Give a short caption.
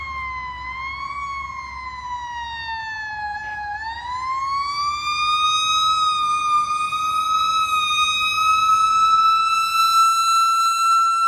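Fire engine siren.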